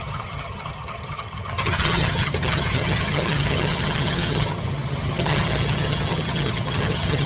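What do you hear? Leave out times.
B-25 Mitchell's Wright R-2600 twin-row radial engine starting: a choppy stretch as the propeller is turned over.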